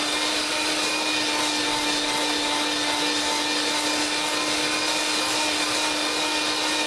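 Electric mixer running at a steady speed, its beaters whipping heavy cream with powdered sugar into stiff whipped cream: a loud, even motor whine.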